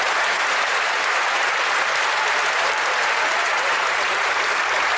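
Audience applauding steadily, a sustained burst of clapping from a large crowd.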